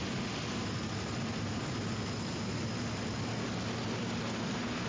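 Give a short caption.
Harvest machinery running steadily: an engine hum under a loud, even rush of mechanical noise.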